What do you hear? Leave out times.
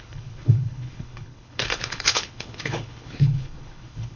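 Baseball cards from an opened 1984 Donruss pack being handled: a few short papery rustles and crinkles as the cards are sorted in the hands.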